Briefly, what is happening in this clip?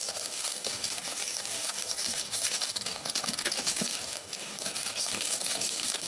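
Fine, lightweight sand pouring from a bag into a plastic ant farm.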